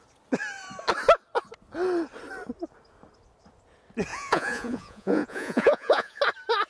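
Men's excited shouts and laughter in two bursts, the first about half a second in and the second after a short lull.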